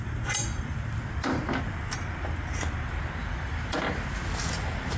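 Three short, sharp metal clanks spread over several seconds as the steel quick-disconnect pins are pulled and the mini excavator's manual thumb is handled.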